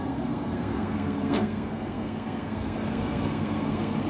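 Hitachi Zaxis 210F amphibious excavator's diesel engine running steadily, with one short sharp knock about one and a half seconds in.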